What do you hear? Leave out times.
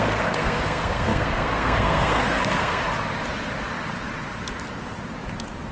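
A vehicle passing.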